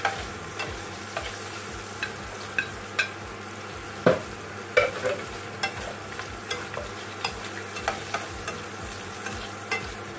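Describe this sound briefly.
Chopped onion and garlic sizzling in oil with chicken pieces in a frying pan, stirred with a spatula that scrapes and taps sharply against the pan at irregular moments throughout.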